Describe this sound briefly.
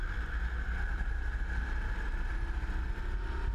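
Go-kart engine heard from the driver's seat, its pitch falling as it slows for corners and rising as it accelerates out.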